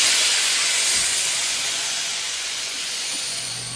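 Narrow-gauge steam locomotive standing with steam hissing out of it: a steady, loud hiss that slowly fades.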